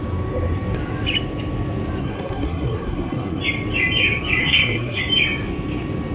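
A small bird chirping: one brief chirp, then a quick run of several chirps about four seconds in, over low background noise.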